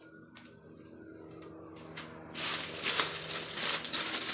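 Aluminium foil crinkling and crackling as a sheet is lifted and folded over a tray of food, starting loud about halfway through. Under it a steady low drone slowly grows louder.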